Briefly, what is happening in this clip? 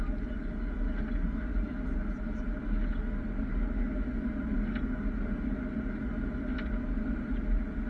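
Steady low rumble and drone of a snowplow truck heard from inside its cab as it plows deep snow, with faint scattered ticks.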